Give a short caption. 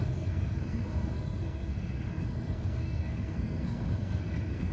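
Freight cars rolling past close by.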